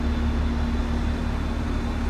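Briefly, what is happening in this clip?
A vintage GE diesel locomotive's engine idling steadily.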